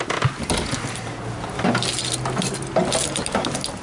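Footsteps and metallic clanks going down a fifth-wheel trailer's metal entry steps, with small rattles and clinks in an irregular string of knocks.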